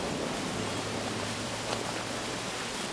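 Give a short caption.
Steady hiss with faint scattered clicks: the outdoor sound of a procession walking through snow.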